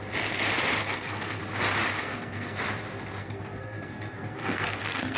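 Thin plastic carrier bags rustling and crinkling in irregular bursts as groceries are handled and packed.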